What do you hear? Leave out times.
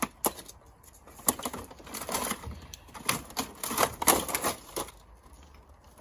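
Hard plastic and metal parts of a pile of discarded vacuum cleaners clattering and knocking together as it is rummaged through and an old upright vacuum is pulled out.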